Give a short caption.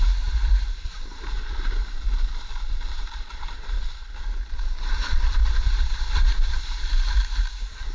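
Wind rumbling on an action camera's microphone as a rider descends a snow slope, with the hiss and scrape of edges sliding over snow that swells and fades several times.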